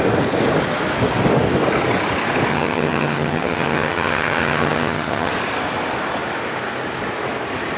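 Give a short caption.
Several tractor engines running as they drive past in a line.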